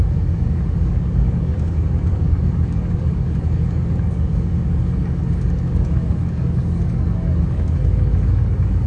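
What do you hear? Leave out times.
Steady low rumble of a moving vehicle's engine and tyres, heard from inside the cabin.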